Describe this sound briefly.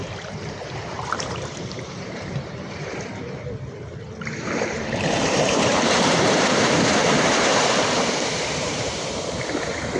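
Small sea waves breaking and washing onto the shore.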